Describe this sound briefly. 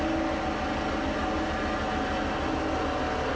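County tractor's diesel engine running with the Twose hedge trimmer's PTO-driven hydraulics working.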